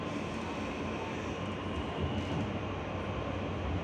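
Steady running rumble of an Alstom-propulsion R160 subway car, heard from inside the car as it runs through a tunnel: wheels on rail and car noise with a faint steady whine.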